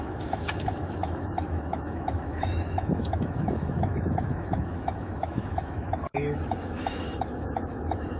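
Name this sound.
turn signal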